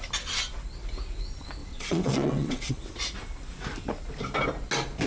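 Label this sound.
clinks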